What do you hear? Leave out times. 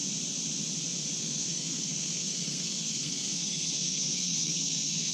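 Steady outdoor background noise: an even high hiss over a faint low rumble, with no distinct calls or knocks.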